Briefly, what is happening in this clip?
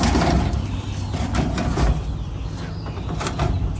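Wooden rabbit hutch door being opened.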